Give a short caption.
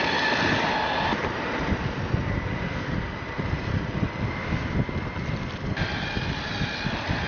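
Meepo Hurricane Ultra electric skateboard's gear-drive motors whining as the board accelerates.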